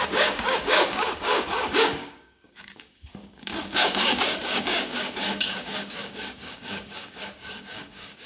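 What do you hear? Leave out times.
Hacksaw cutting through a white PVC pipe with quick back-and-forth strokes.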